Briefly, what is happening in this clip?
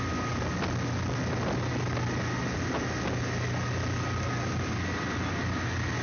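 Boat engine running steadily, with a low hum and a thin steady whine, under a loud, even rush of storm wind and rain.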